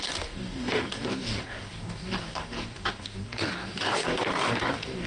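A chip crunching as a man bites and chews it, in several crisp cracks with a thick run of them about three and a half to four and a half seconds in, over a low murmur of party conversation.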